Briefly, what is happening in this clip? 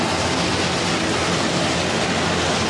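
Twin turboprop engines of a Grumman S-2T air tanker running on the ground with the aircraft standing still, giving a steady, loud rush with a low hum under it. The propellers turn while ground crew hook up a hose: a hot load of retardant with the engines left running.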